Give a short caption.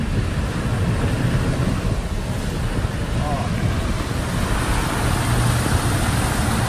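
Truck driving through deep floodwater in heavy rain: water spraying and rushing against the underside, a loud steady wash over the low rumble of the road.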